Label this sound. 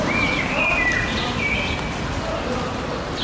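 bird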